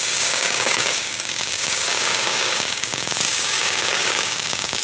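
Sugar on top of a leite creme sizzling with small crackles as a hot caramelizing iron is pressed lightly onto it, burning the sugar to caramel.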